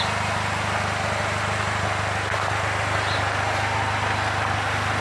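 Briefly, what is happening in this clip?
2019 Polaris Slingshot SL's 2.4-litre four-cylinder engine idling steadily.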